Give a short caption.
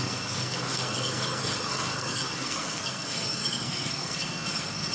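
Forest ambience.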